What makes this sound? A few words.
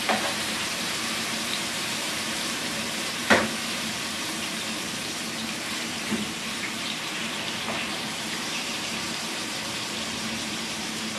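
frying food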